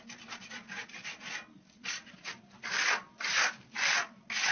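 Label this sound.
plaster spatula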